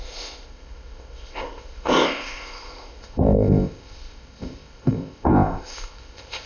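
Irregular knocks and clunks of tools and metal parts against a cast-iron lathe, from work beneath the bed; the loudest come about three and five seconds in.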